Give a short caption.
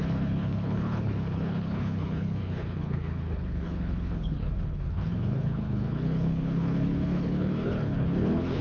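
Can-Am Maverick side-by-side's 1000cc Rotax V-twin engine under way, revving up and easing off again and again.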